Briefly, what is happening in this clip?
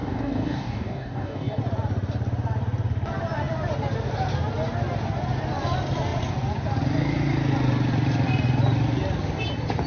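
Busy market street ambience.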